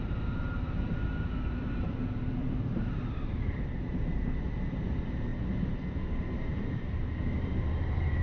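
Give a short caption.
Komatsu SA6D140HE-2 diesel engine and DW21 transmission of an ET122 diesel railcar pulling hard under acceleration, heard from inside the car.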